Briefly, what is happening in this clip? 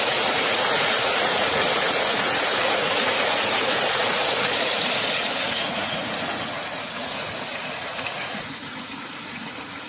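Meat sizzling loudly in a hot frying pan on a portable gas camp stove. The sizzle starts suddenly, eases off.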